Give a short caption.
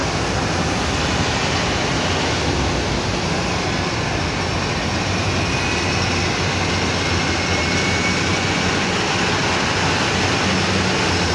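Jet airliner's engines running as the aircraft taxis: a steady rushing noise with a faint high whine that slowly rises in pitch.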